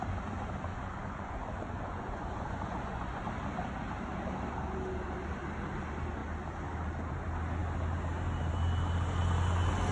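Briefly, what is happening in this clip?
Road traffic on a multi-lane street: steady tyre and engine noise of passing cars.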